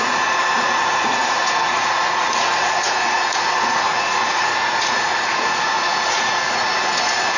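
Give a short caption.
Vinyl wrap film rustling and crackling in irregular sharp bursts as it is pulled and pressed onto a wheel rim.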